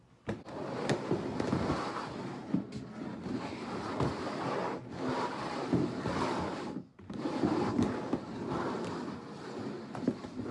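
Dense crinkling and rustling handling noise with scattered light knocks, starting about half a second in and breaking off briefly twice: hands at work around the plastic bowl covers on the table.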